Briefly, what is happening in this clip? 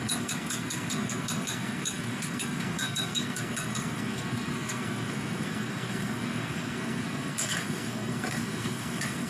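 Metal spatula stirring and scraping sliced bottle gourd in a wok of bubbling, sizzling liquid.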